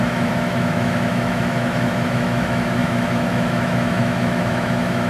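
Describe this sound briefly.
Proctor Silex countertop microwave oven running with a steady hum.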